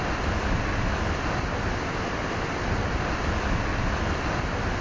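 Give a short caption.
Hurricane-force wind and driven rain over storm-surge floodwater: a dense, steady rush with no distinct events.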